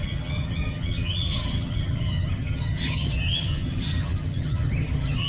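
Many birds calling all around at once: overlapping short chirps and repeated notes, with quick trills about two and a half seconds in and again near the end. A steady low rumble runs underneath.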